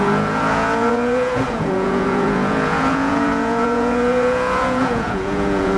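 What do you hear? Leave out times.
Ferrari 430 GT3's V8 heard from inside the cockpit at race pace. The note falls as the car slows into a corner.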